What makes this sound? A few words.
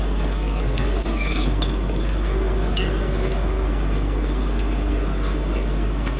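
cutlery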